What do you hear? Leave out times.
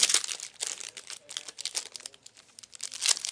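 Plastic trading-card pack wrappers and cards crinkling and rustling as they are handled, in irregular crackles.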